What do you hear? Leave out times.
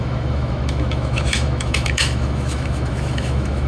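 Small clicks and taps of an M.2 SSD and a 2.5-inch SATA enclosure being handled and fitted together.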